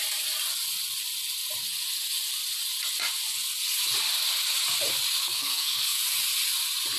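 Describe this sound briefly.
Boiled chickpeas and masala sizzling in hot ghee in a karahi while being stir-fried (bhuna) with a metal slotted spoon, which scrapes and clicks against the pan again and again.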